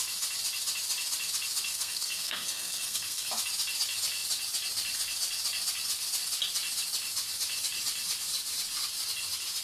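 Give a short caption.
A steady high hiss, with a few faint knocks as a wooden rolling pin rolls out chapati dough on the counter.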